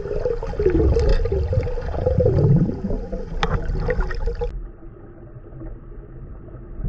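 Underwater water noise with a wavering tone and one sharp click in the first half. About four and a half seconds in it switches abruptly to a duller, steady water rush.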